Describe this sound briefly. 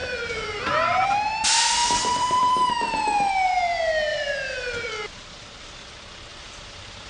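A wailing siren.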